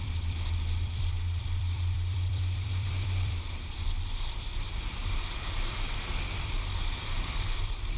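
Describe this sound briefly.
A car driving along a narrow road: steady engine, tyre and wind noise.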